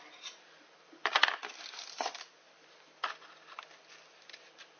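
Handling noise from the metal parts of a lathe headstock: a cluster of sharp metallic knocks and clinks about a second in, then scraping and a few lighter clicks.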